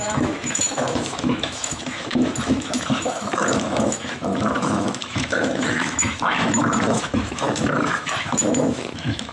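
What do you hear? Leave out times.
A bulldog and a corgi play-fighting.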